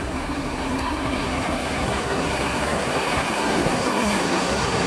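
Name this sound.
passing train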